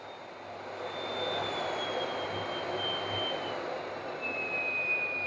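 Miele Complete C3 canister vacuum running, its motor whine stepping down in pitch twice as the suction power is turned down toward the minimum setting with the minus button.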